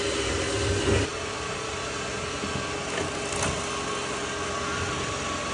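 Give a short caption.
Roborock robot vacuum running.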